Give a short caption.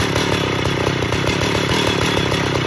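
Stihl 051 AV 89cc two-stroke chainsaw engine running steadily without revving, with no bar or chain fitted. The engine was recently rebuilt with a new piston and rings.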